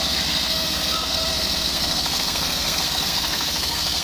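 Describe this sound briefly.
Stationary diesel engine running steadily, belt-driving a large circular saw blade that is ripping lengthwise through a hard coconut-wood log.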